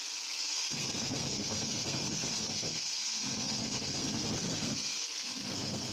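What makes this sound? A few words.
angle grinder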